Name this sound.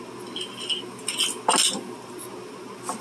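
gas hose fitting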